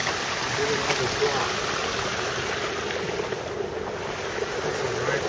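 Small mountain stream running steadily down over rocks.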